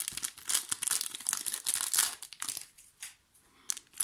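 Foil wrapper of a Pokémon trading-card booster pack crinkling as it is pulled open and handled: a quick run of short rustles, with a brief lull about three seconds in.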